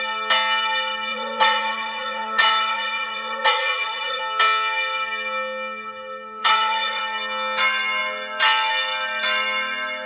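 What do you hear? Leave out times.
Swinging church bell heard up close in its belfry.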